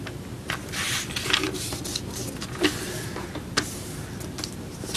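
A square sheet of paper being folded and creased by hand on a wooden tabletop: soft rustles and brushing as fingers press and slide along the fold, with a few sharp crinkling ticks.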